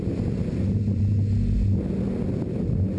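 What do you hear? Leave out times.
Quadcopter's electric motors and propellers buzzing, heard from the camera on board, their pitch shifting up and down with the throttle.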